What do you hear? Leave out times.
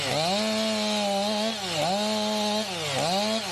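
Stihl MS 500i fuel-injected two-stroke chainsaw running at high throttle while cutting through tree stumps, its engine pitch dipping and recovering in a series of swells as the chain loads up in the wood, with a steady buzz between.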